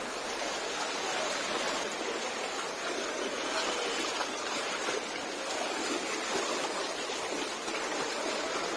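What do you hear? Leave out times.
Fast-flowing floodwater rushing steadily through a street and splashing around wading legs.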